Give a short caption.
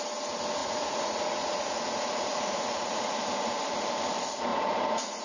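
Air-fed paint spray gun hissing steadily as it sprays paint onto a car body, with a steady tone running under the hiss.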